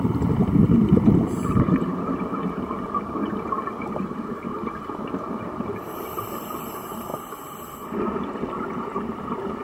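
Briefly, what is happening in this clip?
Scuba diver breathing through a regulator underwater.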